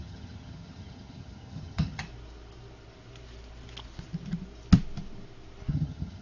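A few sharp clicks of a computer mouse, then a loud knock about five seconds in and a duller thump about a second later, over a low steady hum.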